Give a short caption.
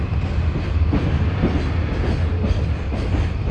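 Container wagons of a long freight train rolling past, their wheels clattering steadily over the rail joints.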